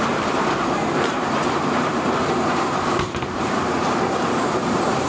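Steady mechanical noise from a B&M wing roller coaster train being carried slowly over the crest of its lift hill, with one sharp click about three seconds in.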